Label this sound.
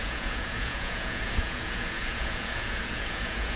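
background noise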